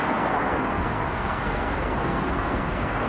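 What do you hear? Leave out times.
Sirens of a fire-service Mini Cooper response car and a following ambulance car working through traffic.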